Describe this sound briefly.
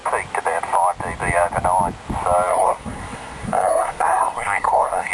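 A voice on 40-metre single sideband (7160 kHz lower sideband) coming out of the small front-panel speaker of the home-built Knobless Wonder transceiver: continuous talk that sounds thin, like a telephone.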